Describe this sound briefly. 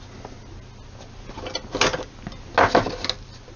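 Plastic dashboard part of a model car kit being handled by hand: a few light rustles.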